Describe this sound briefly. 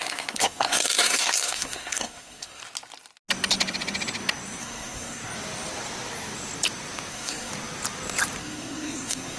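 Hands squeezing and pressing slime.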